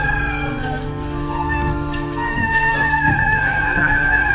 cologne, kleiner griechenmarkt, a-musik
aufnahme anlässlich des la paloma spezials
im plattenladden der a-musik
project: social ambiences/ listen to the people - in & outdoor nearfield recordings